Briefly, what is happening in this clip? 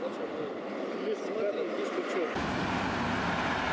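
Cars passing along a street: engine and tyre noise.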